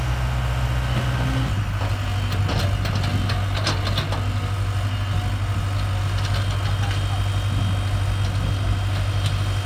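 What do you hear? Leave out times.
Diesel excavator engine running steadily as it works in mud.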